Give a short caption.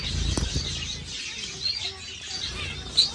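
Small caged finches chirping with many short, high calls, and wings fluttering in the cage. Two low thumps stand out.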